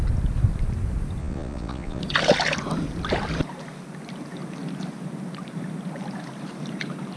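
Water sloshing and wind rumbling on the microphone as a snook is released by hand, with a splash about two seconds in as the fish kicks away. Then quieter lapping water and a single sharp click near the end.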